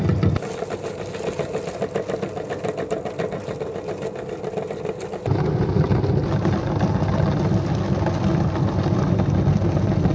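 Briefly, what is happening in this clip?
Electric meat grinder running steadily while mincing a whole tilapia, its motor and auger grinding the fish and pressing it out through the plate.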